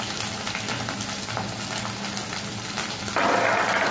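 Onion and cashew paste sizzling as it fries in a nonstick pan, with fine crackles and a low steady hum underneath. About three seconds in there is a louder rasping burst lasting under a second.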